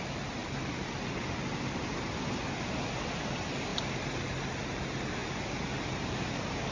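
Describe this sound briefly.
Snowmelt floodwater rushing down a swollen creek: a steady, even noise of running water.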